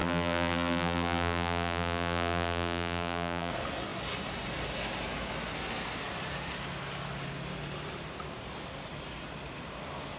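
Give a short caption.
Batik Air Airbus A320 landing on a wet runway.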